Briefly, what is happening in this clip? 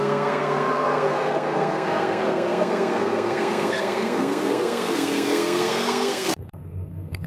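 A car's engine at full throttle accelerating down a drag strip, its pitch climbing and dropping back at each gear change.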